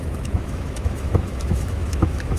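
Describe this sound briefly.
Irregular light clicks and taps from cutting and handling succulents: a knife through fleshy stems, with plant pieces and pots being moved, over a low steady hum.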